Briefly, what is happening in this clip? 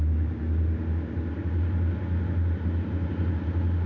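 Guilford EMD GP35 diesel locomotives with turbocharged 16-cylinder engines running as the lead unit approaches slowly, a steady low rumble.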